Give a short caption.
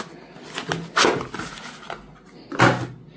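A small cardboard soap box being handled and opened, with rustling and scraping of the cardboard and the bar of soap sliding out.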